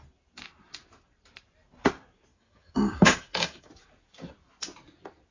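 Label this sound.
mahjong tiles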